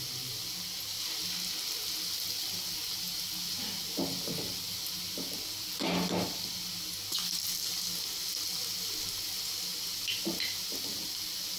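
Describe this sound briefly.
Pakora batter frying in hot mustard oil in a kadhai.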